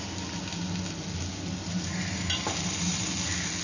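Onions, tomato and capsicum frying in oil in a kadai with powdered spices: a steady, moderate sizzle. A single short click sounds about two and a half seconds in.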